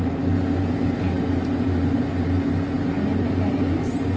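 A steady low mechanical hum, with a brief faint high hiss a little after three and a half seconds in.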